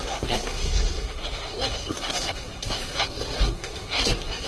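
Footsteps crunching through dry grass and leaf litter, with brush rustling, in uneven steps and a few dull thumps.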